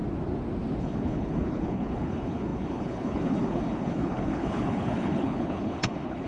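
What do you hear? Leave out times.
Sea surf breaking and washing onto the beach in slow swells, with wind on the microphone.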